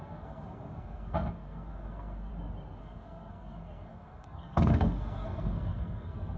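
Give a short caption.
Aerial firework shells bursting: about six booms with short echoing tails.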